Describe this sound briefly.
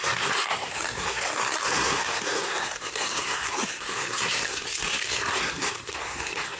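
Inflated latex 260 twisting balloons squeaking and rubbing against each other as they are twisted and squeezed by hand, in an irregular run of short squeaks.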